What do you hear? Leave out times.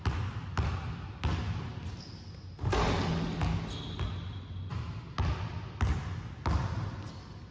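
Basketball bouncing on an indoor gym court, about a dozen bounces at uneven spacing, each echoing in the large hall.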